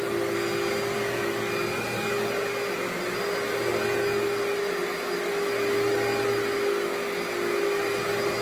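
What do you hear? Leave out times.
Commercial upright vacuum cleaner running steadily while being pushed back and forth over carpet.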